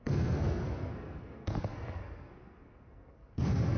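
A 50 mm fireworks cake (a 16-shot battery) firing: three loud bangs about one and a half to two seconds apart, each trailing off slowly, the middle one weaker.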